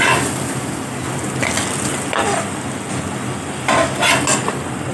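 Metal spatula scraping and tapping in a non-stick frying pan as shallow-fried corn cutlets are lifted out, about six short taps and scrapes in all, over a faint sizzle of oil.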